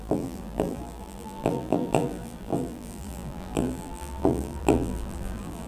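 Stylus pen writing on the glass of an interactive touchscreen board: faint, irregular short taps and scrapes, about ten of them, as the letters are drawn.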